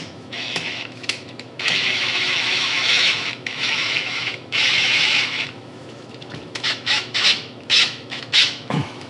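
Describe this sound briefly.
Yellow DeWalt Atomic cordless driver driving the electric starter's mounting bolts.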